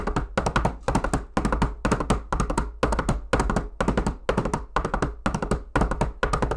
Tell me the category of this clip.
Sound effects > Animals